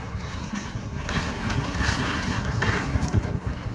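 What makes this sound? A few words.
excavator engine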